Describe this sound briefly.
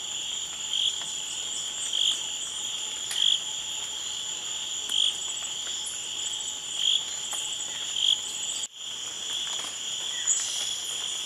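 Steady chorus of rainforest insects, a shrill drone in two high pitches.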